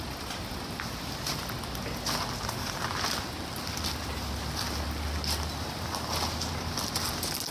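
Footsteps crunching on loose gravel, an uneven step every half second or so.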